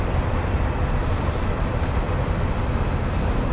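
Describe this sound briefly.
Motorcycle running with a steady low rumble.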